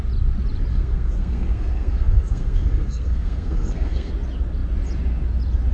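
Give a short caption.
Wind buffeting the camera microphone as a steady low rumble.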